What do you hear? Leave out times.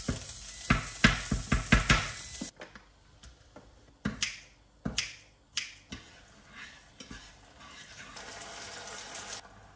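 Beef frying in a small saucepan, sizzling.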